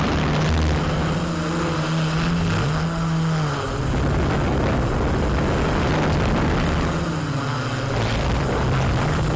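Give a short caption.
Yuneec Q500 quadcopter's propellers humming steadily over a loud rushing noise.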